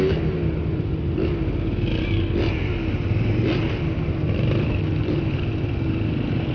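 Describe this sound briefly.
Dirt bike engines: one idling steadily.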